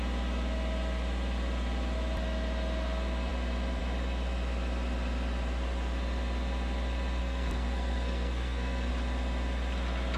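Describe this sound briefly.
Diesel engine of a compact track loader running steadily.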